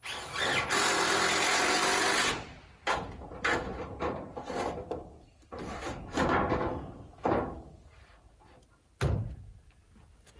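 Cordless drill running for about a second and a half, driving a fastener into the veranda roof, followed by a series of sharp knocks and clanks.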